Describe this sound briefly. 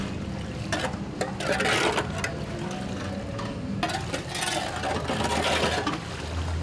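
Hand tools scraping and knocking in a concrete street gutter as debris is cleared out, in irregular bursts.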